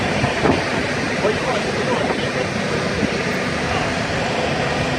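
Steady wind noise on a phone microphone over outdoor background noise, with a faint low hum and a brief knock about half a second in.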